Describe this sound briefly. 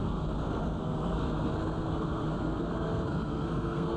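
BMW M3 racing saloon's engine running hard at steady revs, heard from inside the cockpit as a loud, even drone over a dense rumble.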